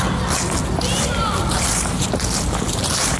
Leaves are falling and lie thick after a spectacularly colourfull autumn. Mostly these are yellow lime leaves but later the drier crackles are from brown maple and poplar leaves.
Berlin, Germany